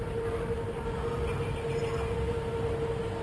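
Log flume boat travelling along its water channel: a steady low rumble of water and the boat moving through the trough, over a steady hum.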